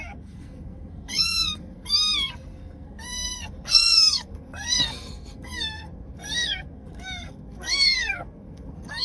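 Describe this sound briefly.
Tiny longhaired kitten meowing loudly over and over, about sixteen high calls each rising and falling in pitch, over the low rumble of a car's cabin.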